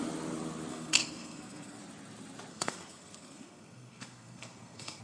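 BMX bike on concrete: a few sharp clicks and knocks, the loudest about half a second in, over a quiet background hiss.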